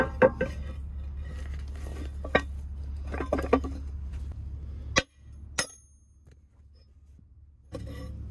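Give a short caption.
Hammer striking a steel pin in an excavator linkage part, metal on metal with a ringing clang. It opens with a quick run of about six blows.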